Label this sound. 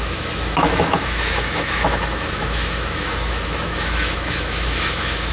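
drill bit sharpener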